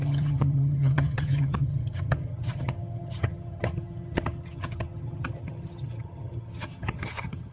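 Footsteps crunching and crackling through dry forest undergrowth and twigs, with brush rustling against clothing. Under them runs a steady low drone that slowly sinks in pitch and fades out about seven seconds in.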